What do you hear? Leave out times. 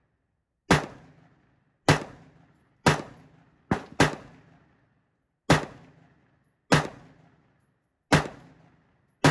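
LMT MRP external-piston rifle with a 14.5-inch barrel, unsuppressed, firing 5.56 mm rounds in semi-auto.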